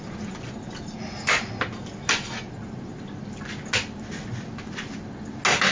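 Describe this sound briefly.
Tap water running steadily into a sink.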